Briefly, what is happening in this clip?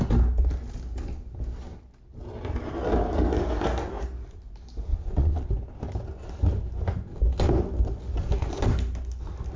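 A cardboard shipping box being cut open by hand: a pointed tool scraping and slicing along the packing tape.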